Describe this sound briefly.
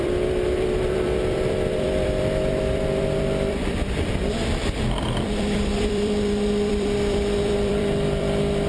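Lotus Cup production race car's engine heard from inside the cockpit, pulling hard at high revs with its pitch climbing slowly.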